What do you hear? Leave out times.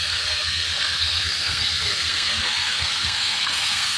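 Steady background hiss with a low, fluttering rumble underneath, and no distinct events.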